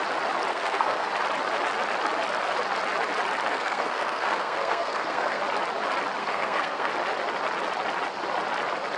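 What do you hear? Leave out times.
Cruiser motorcycle travelling at highway speed: a steady rush of wind and road noise over the handlebar-mounted microphone, with no clear engine note standing out.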